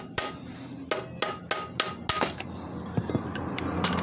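Hand hammer striking steel, about three ringing metallic blows a second, driving a Colt Diesel transmission bearing off its shaft. The blows thin out after about two and a half seconds into a few scattered knocks over a rougher scraping noise.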